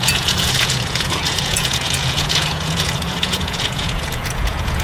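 Seasoned ground beef sizzling in two cast iron skillets on a grill: a steady hiss full of small quick pops, over a low steady hum.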